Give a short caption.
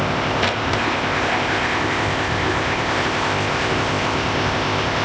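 Steady drone of heavy machinery running, with a constant low hum.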